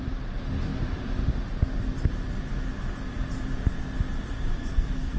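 City street ambience: a steady low rumble of distant traffic with a faint constant hum, and a few brief soft knocks in the middle.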